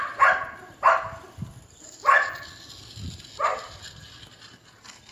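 A dog barking: about six short, sharp barks. The first few come in quick succession, then they are spaced out and get weaker, ending about three and a half seconds in. A couple of low thuds sound underneath.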